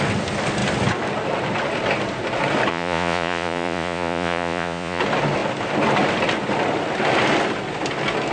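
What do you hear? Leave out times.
Thunderstorm.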